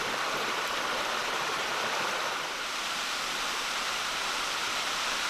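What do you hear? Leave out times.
Waterfall rushing: a steady, unbroken hiss of falling water.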